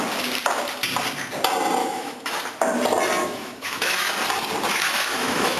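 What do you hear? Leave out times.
Metal shovel scraping along the metal floor of a garbage truck's body, scooping up wet trapped refuse in repeated strokes with short breaks between them.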